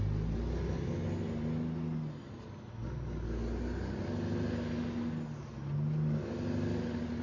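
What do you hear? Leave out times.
Caterpillar 3406E diesel of a Peterbilt 379, heard from inside the cab while pulling up through the gears of its 18-speed transmission.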